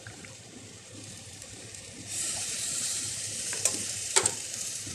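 Arborio rice sizzling in a hot saucepan, a steady hiss that picks up about two seconds in as simmering stock is added, with two sharp clicks a little later.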